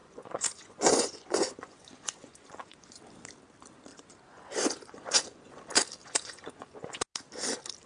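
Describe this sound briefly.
Close-miked chewing and wet mouth smacking from someone eating a meal of spicy fire noodles, with irregular louder bites.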